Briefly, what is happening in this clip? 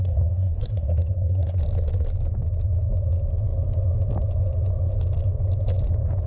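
Steady low rumble of wind and tyre-on-tarmac noise picked up by a camera on a moving bicycle, with scattered light ticks and rattles as the bike runs over small bumps in the road.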